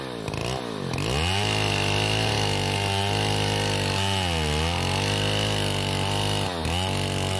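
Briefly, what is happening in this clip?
Stihl 070 two-stroke chainsaw ripping lengthwise through a pine log at full throttle, its engine speed repeatedly dipping under the load of the cut and recovering.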